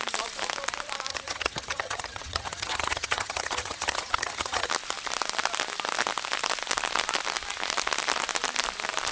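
Rain falling steadily, a dense patter of drops that grows heavier toward the end.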